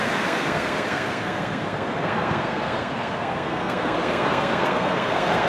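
Football stadium crowd noise: a steady, even noise of a large crowd with no single sound standing out, growing a little louder near the end.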